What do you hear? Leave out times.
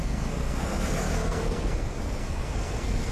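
Riding noise on a Vespa scooter under way in traffic: the steady low drone of its small single-cylinder engine and tyres mixed with wind rushing over the microphone.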